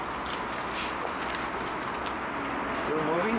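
Driverless Tesla Model S rolling slowly past at a crawl under Smart Summon: a quiet, steady rolling sound of tyres on asphalt with no engine note, over outdoor background noise.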